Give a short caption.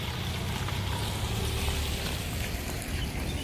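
Outdoor street noise: a car driving past on a wet road, tyre hiss swelling and fading over a steady low rumble.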